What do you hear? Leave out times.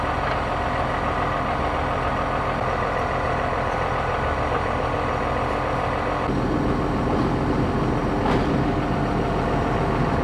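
John Deere tractor's diesel engine idling steadily, with a couple of light metallic clicks.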